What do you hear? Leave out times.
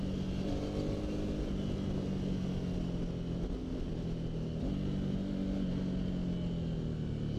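Suzuki Bandit 600 inline-four engine and exhaust under way. The engine note climbs and falls again and again as the rider accelerates and backs off through the gears, over a steady rush of wind.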